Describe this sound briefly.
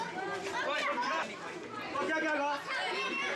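A crowd of children talking and calling out all at once, many voices overlapping.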